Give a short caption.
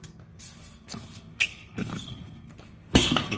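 Tennis rally on an indoor hard court.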